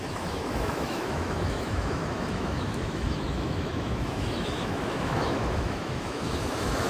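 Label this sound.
ocean waves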